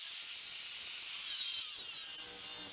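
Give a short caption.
Angle grinder grinding the steel of a snowmobile ski: a high-pitched whine that repeatedly dips in pitch and recovers as the disc is pressed into the metal and eased off, with a gritty grinding noise that swells and fades.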